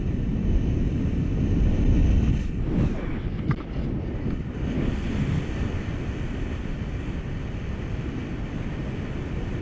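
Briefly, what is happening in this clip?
Wind buffeting the camera's microphone in paraglider flight: a loud, unsteady rush of low noise that swells and eases throughout.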